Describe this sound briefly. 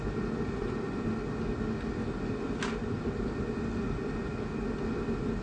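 A steady low mechanical drone from a running machine, with about half a dozen sharp light clicks scattered through it from small metal parts being handled while a face plate is fitted onto a welding machine's control panel.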